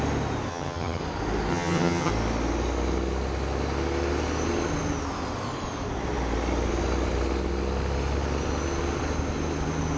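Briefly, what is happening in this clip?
Freightliner Classic semi truck's Detroit diesel engine pulling down the highway, heard from outside the cab, its pitch stepping up and dropping back several times.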